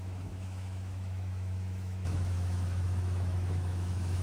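Outboard motor running steadily as the boat trolls at about 14 km/h, a low even drone with water rushing past the hull. About two seconds in the sound steps up louder.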